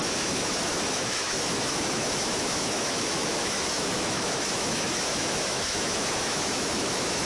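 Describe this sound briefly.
Firecrackers of a manual mascletà, strings of small bangers going off so fast that they merge into one steady, unbroken rush of crackling noise.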